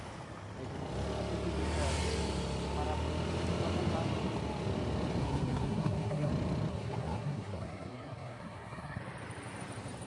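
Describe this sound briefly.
A motor vehicle driving past on the street.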